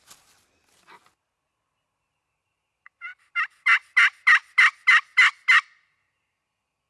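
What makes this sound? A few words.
turkey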